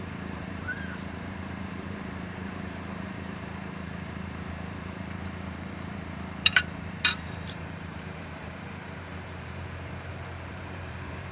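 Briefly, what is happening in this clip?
A steady low motor hum.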